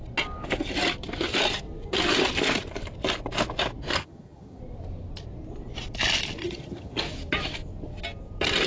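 Hand digging in stony earth: a tool strikes and scrapes into dirt and gravel in irregular crunching strokes, about a dozen over the stretch.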